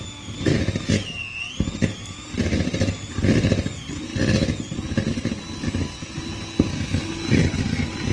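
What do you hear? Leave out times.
Electric hand mixer running as its beaters churn blocks of cream cheese with eggs and sugar for a cheesecake batter; it starts at once, and the motor's whine wavers in pitch as the beaters catch in the thick mixture, with irregular knocks of the beaters in the plastic bowl.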